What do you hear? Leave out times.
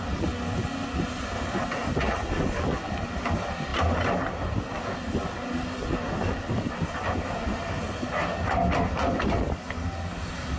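Volvo crawler excavator's diesel engine running and hydraulics working as the bucket digs a trench.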